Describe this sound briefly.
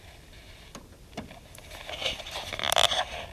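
Close handling noises as a hooked bluegill is unhooked and held up: scattered small clicks over a steady low rumble.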